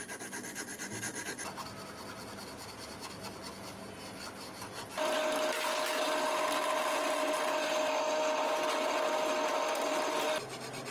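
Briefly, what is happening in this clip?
A small rotary tool with a cut-off disc whining as it cuts a slot into a copper fitting held in a vise, its pitch dipping and recovering as the disc bites.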